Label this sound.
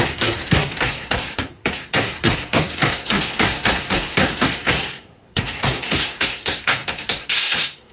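hammer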